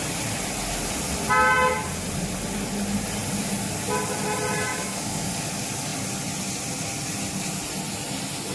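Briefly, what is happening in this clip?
Crankshaft grinding machine running.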